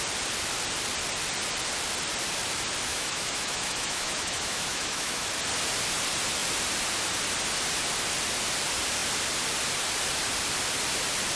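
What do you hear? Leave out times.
Steady static hiss of FM-demodulated audio from an RTL-SDR receiver tuned to 435.7 MHz, listening for the D-Star-ONE-Sparrow CubeSat's 4800-baud GMSK telemetry.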